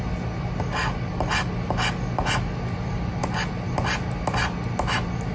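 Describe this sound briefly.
A pointed metal tool scraping the silver latex coating off a paper scratch-off lottery ticket in many short, rapid strokes.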